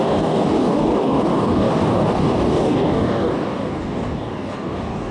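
Loud rushing of surf washing up the beach, mixed with wind on the microphone, easing off after about three seconds.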